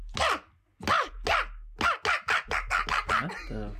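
A man laughing in a string of short bursts, each falling in pitch. The bursts quicken to about five a second about two seconds in.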